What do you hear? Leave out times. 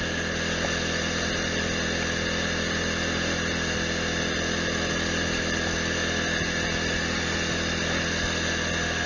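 Lawn tractor's engine running at a steady, unchanging speed while the tractor drives along, a constant hum with no change in pitch or level.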